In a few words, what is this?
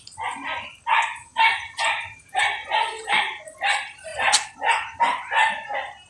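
dog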